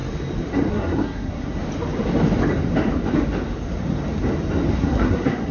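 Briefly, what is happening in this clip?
Kintetsu electric train running, heard from inside the front cab: a steady low rumble with the wheels clacking over points and rail joints at uneven intervals.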